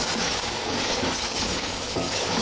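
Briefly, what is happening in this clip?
A low hum.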